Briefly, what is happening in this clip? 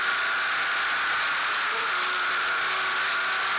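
Sport motorcycle engine held high in the revs at full throttle, with heavy wind rush over the onboard camera.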